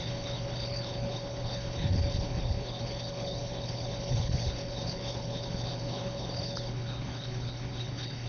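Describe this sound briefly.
Crickets chirping steadily in a high, evenly pulsing trill over a low electrical hum.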